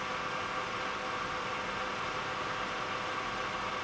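Metal lathe running steadily, its chuck spinning a lightly clamped steel part whose face is pressed against a ball bearing held in the tool post to true it up: an even mechanical running noise with a faint steady hum.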